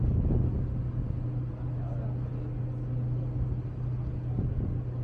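Boat engine running steadily: a low, even hum.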